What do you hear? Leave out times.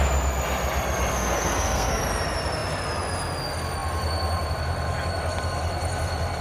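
Canadian Pacific EMD SD40-2 diesel locomotive, with its 16-cylinder EMD 645 engine, rolling slowly toward the listener with a steady low engine rumble.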